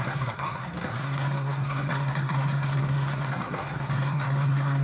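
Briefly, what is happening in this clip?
Vehicle engine running with a steady low hum over a haze of road noise on a wet lane.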